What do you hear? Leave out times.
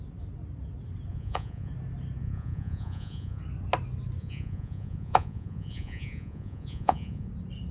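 A large knife knocking on a wooden cutting board as cassava is peeled and cut.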